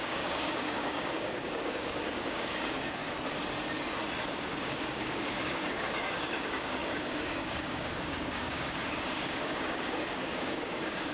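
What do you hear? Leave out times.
Intermodal freight train rolling past close by: a steady noise of steel wheels on the rails under double-stack container cars and trailer flatcars, with a faint, wavering high squeal from the wheels.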